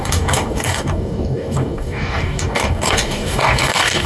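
Scattered quiet crackles and clicks from a sour chewy candy being handled and eaten, growing denser about three to four seconds in.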